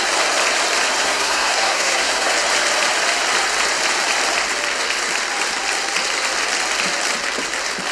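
A crowd applauding, a steady dense clapping that eases off slightly near the end.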